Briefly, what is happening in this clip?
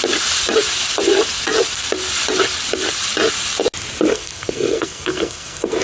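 Minced garlic sizzling in hot soybean oil in a steel wok.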